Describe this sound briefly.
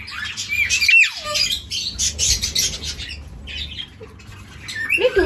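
Pet Alexandrine parakeets squawking and screeching.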